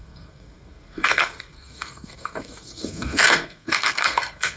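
Translucent paper wrapped around a wax pillar candle crinkling and rustling as hands press and roll it, with short sharp clicks, starting about a second in. One louder crackle comes about three and a half seconds in.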